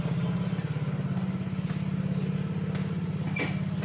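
An engine idling steadily with an even, rapid pulse. A single sharp click near the end.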